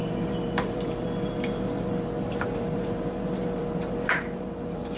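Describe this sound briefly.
A spoon stirring chicken chunks into a thick mix of cream soup and sour cream in a bowl: wet squishing, with a few sharp clicks of the spoon against the bowl. A steady hum runs underneath.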